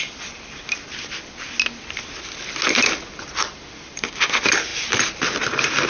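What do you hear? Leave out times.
Lace bobbins clicking against each other in irregular bursts, with soft thread rustling, as pairs are crossed and twisted in cloth stitch on a lace pillow.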